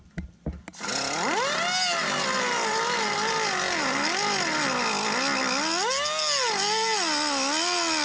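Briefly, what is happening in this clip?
Pneumatic cut-off tool running in a whine with a hiss of air.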